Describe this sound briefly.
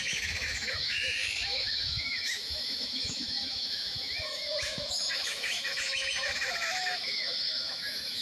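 Many birds chirping and calling together in a twilight chorus of short chirps and trills, over a steady high-pitched background hum.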